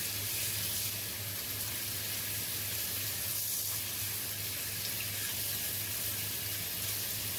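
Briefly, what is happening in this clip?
Tap water running steadily into a sink over squid tentacles in a plastic colander as they are rinsed and rubbed by hand.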